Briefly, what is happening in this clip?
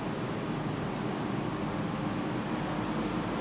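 Background noise of the Changi Airport Skytrain platform and the waiting driverless people-mover train: a steady hiss and hum with a faint high whine.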